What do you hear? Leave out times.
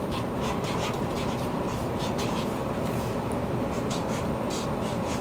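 Pen writing on paper.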